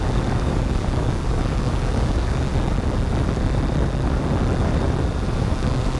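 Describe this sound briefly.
Yuneec Typhoon G quadcopter's motors and propellers whirring steadily, recorded close up from its onboard camera.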